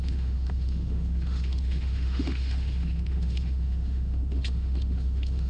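A fishing boat's engine runs with a steady low drone. Water trickles from a hose into a plastic tray, and plastic bags crinkle in the hands now and then.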